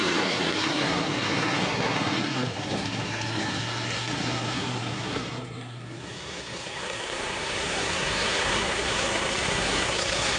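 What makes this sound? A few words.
truck engine, pressure washer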